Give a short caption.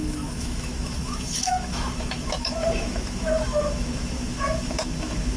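A few sharp plastic clicks and snaps as a refrigerator inverter board's black plastic housing and its wiring are handled, the sharpest late on. Under them a steady low hum and faint short chirps.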